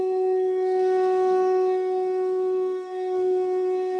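A blown conch shell (shankh) sounding one long, steady horn-like note, with a brief dip about three seconds in before the note swells again.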